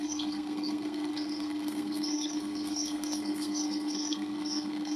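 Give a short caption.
Baby chicks peeping.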